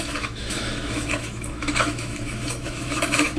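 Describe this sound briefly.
Hands handling a small foam RC seaplane and its battery cover: irregular rustling and light plastic clattering over a steady low hum.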